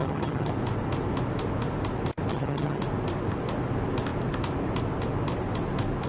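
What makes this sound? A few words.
clicking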